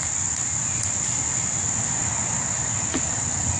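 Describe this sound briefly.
Steady high-pitched trill of insects, typical of crickets, running without a break.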